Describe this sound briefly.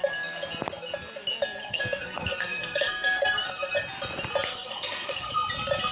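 Bells on a grazing cattle herd clanking and ringing unevenly as the animals move, several bells at different pitches sounding at once.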